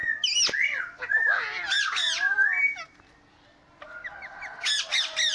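Alexandrine parakeets squawking: a run of loud, harsh, pitch-bending calls in the first half, then after a short pause a quick series of shrill calls near the end.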